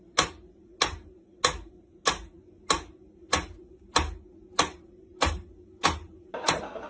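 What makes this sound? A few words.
metronome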